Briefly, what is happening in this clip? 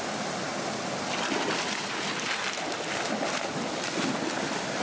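Steady rush of a rocky stream and small waterfall.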